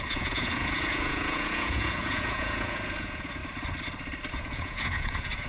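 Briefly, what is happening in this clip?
Yamaha dirt bike engine running and revving up and down with the throttle as it climbs a rough trail. Occasional sharp thumps and clatter come from the bike hitting bumps.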